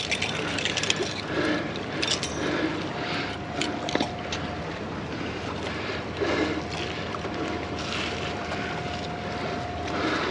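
Steady wash of sea water against shoreline rocks, with a few sharp clicks near the start and a faint steady tone through the middle.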